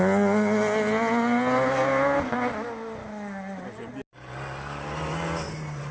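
Rally car engine accelerating hard out of a hairpin, its pitch rising steadily for about two and a half seconds, then fading as the car pulls away. About four seconds in the sound cuts off suddenly, and another rally car's engine follows, quieter and steadier, its note slowly dropping.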